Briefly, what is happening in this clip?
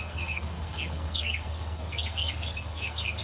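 A large flock of blackbirds calling all together: a dense, continuous chatter of short squeaky chips.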